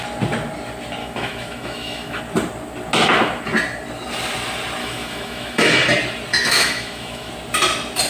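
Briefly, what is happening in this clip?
Dishes and kitchenware clattering as they are handled and put away.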